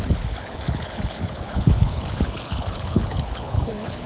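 Small bubbler fountain in a stone-ringed basin, its jet splashing and gurgling unevenly into the pool.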